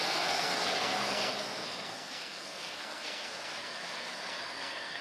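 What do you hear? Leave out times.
Scania FPT fire engine pulling out and driving away, its diesel engine and tyres loudest as it passes.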